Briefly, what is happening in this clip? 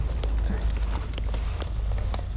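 Light, irregular clicks and knocks of things and the phone being handled inside a car, over a steady low rumble.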